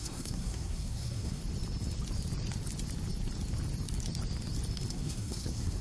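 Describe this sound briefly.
Outdoor nature ambience: a steady low rumble under an even, high pulsing chirr.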